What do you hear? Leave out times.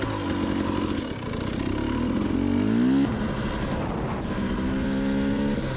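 Two-stroke dirt bike engine under way.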